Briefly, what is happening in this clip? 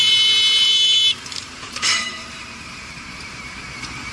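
Motorcycle riding in traffic: wind and engine noise, the engine note rising slowly as it gains speed.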